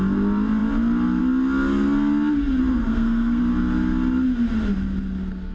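Datsun 510's swapped-in Honda S2000 four-cylinder engine accelerating under load, its note climbing steadily, dipping briefly about two and a half seconds in, climbing again, then dropping in pitch and fading near the end.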